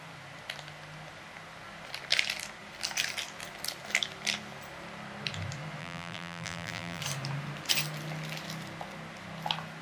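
A run of short, irregular clicks and crunches, busiest in the first half, over a faint low hum.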